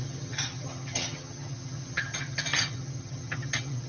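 Metal utensils clinking and tapping on a steel teppanyaki griddle: a scattering of short, sharp clinks over a steady low hum.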